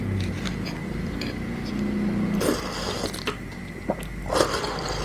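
Close-miked chewing of a mouthful of food. About two and a half seconds in come wet slurping sips from a small cup, with a few sharp mouth clicks.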